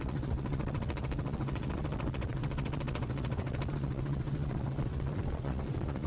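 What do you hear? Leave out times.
Small helicopter in flight heard from inside the cabin: a loud, steady drone of rotor and engine with no change in pitch.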